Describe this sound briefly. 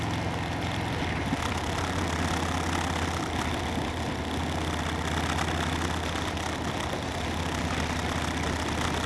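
Motorcycle engine running steadily, a constant low drone with an even hiss above it.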